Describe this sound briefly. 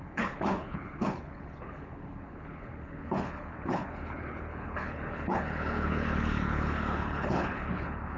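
Scattered sharp knocks and clinks of building work on a brick house under construction, about nine in all, over a steady low hum.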